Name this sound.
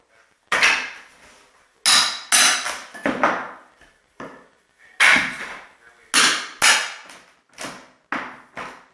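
hammer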